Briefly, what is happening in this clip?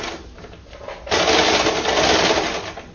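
Domestic electric sewing machine stitching bias binding onto a bra cup.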